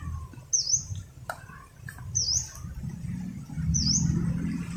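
A bird calling: a short, high chirp that dips and rises in pitch, repeated three times about a second and a half apart. A low rumble builds underneath in the second half.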